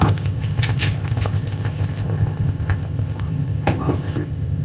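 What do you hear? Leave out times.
Metal ladle stirring a pot of mung bean soup, with scattered clinks and a few louder knocks against the metal pot, over a steady low hum.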